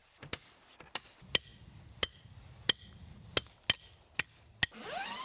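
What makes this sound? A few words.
hammer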